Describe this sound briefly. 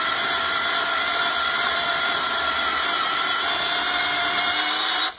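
Ryobi One+ 18-volt 10-inch cordless chainsaw (P546) sawing through a dead cherry trunk about 4 inches thick.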